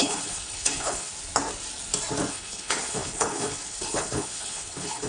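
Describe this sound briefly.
Metal spoon scraping and knocking against a kadai as diced potatoes are stirred, over a steady sizzle of the potatoes frying in oil with a little water.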